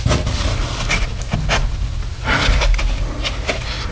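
Foam padding pieces being handled and pushed into place inside a plywood crate: a scatter of short clicks, scrapes and soft rustles, with a brief longer rustle in the middle.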